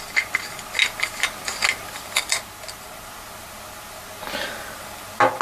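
Small clicks and taps from handling a glass nail-polish bottle and its brush cap: a run of light ticks over the first two or three seconds, then two sharper clicks near the end.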